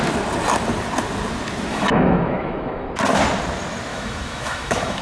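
Skateboard wheels rolling on rough asphalt, broken by sharp clacks of the wooden deck popping and slapping down on the ground. The loudest clack comes about three seconds in, with a smaller one near the end.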